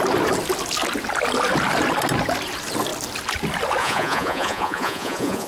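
Water sloshing and bubbling with small splashes and clicks, irregular in level, fading out near the end.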